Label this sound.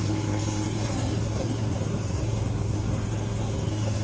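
engine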